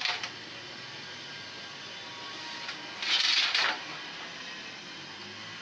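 Metal handling noises as a valve spring is set over a valve stem on a diesel engine's cylinder head: a brief clatter just after the start and a louder scrape lasting under a second about halfway through, over a steady hiss.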